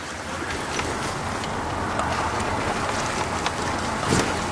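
Car driving slowly, heard from inside the cabin: a steady low engine and tyre rumble that grows a little about a second in, with small knocks and rattles and a louder thump near the end.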